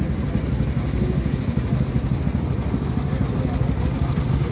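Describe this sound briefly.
Vintage car and motorcycle engines idling together, a steady loud low rumble.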